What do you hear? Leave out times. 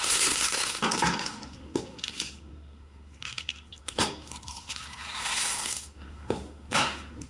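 M&M's candies poured from a small cup into a glass dish of slime.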